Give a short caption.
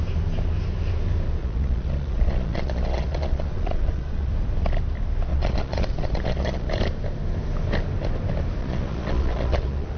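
Riding an electric scooter over wet paving stones.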